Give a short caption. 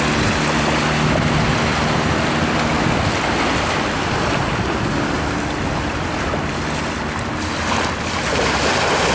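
Small sea waves washing in and out on a sandy beach.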